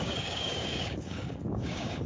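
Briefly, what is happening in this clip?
Electric motor and gears of an RC scale crawler whining as it climbs, the pitch wavering with the throttle and cutting out briefly a few times.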